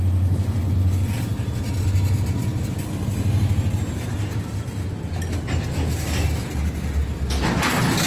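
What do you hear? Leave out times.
Freight train's boxcars rolling past at close range: a steady low rumble of wheels on the rails.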